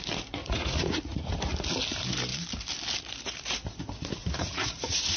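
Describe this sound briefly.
Plastic wrapping and bags crinkling and rustling as packed items are pulled out of a cardboard box, with a few sharp knocks.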